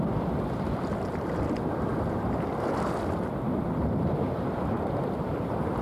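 Steady wind rumbling on the microphone over an outdoor waterside hiss, with a brief louder rush about two and a half seconds in.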